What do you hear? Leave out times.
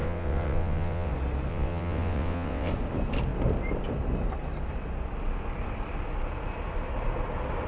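Steady rumble of an intermodal freight train's cars rolling along the track.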